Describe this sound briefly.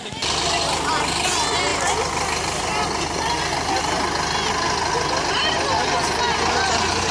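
Sonalika Tiger tractor's diesel engine running steadily, with a crowd of people talking over it.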